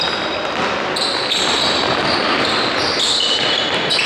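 Basketball game on a hard court: sneakers squeak again and again in short, high chirps, and the ball bounces now and then.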